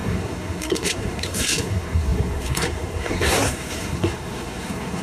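Handling noise from a hand-held phone camera being swung about: a series of soft rustles and clicks, the loudest about three and a half seconds in. Under it is a faint low steady hum from a Rowenta dehumidifier running on its low setting.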